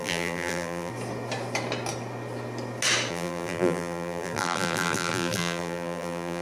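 Eggshells and utensils knocking and clinking against a stainless steel saucepan as eggs are cracked into it: a single sharp knock about two and a half seconds in, a lighter one shortly after, then a quick run of about seven clinks.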